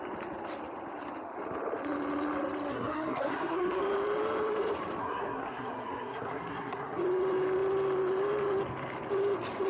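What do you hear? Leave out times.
Sur-Ron X electric dirt bike motor whining as it is ridden over rough dirt singletrack.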